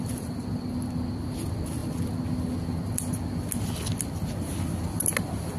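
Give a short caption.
Scissors snipping through water spinach stems: a few separate sharp snips.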